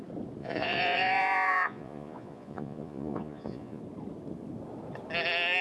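Two loud, drawn-out deer bleats, about four and a half seconds apart, each a steady nasal tone lasting a little over a second.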